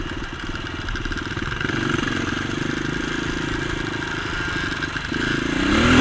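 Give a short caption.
Dirt bike engine running as it is ridden along a rough dirt trail, the note rising and falling with the throttle.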